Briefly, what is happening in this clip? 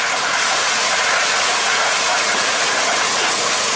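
High-pressure washer running, its water jet spraying hard against the muddy rice transplanter: a loud steady hiss over the hum of the washer's motor and pump.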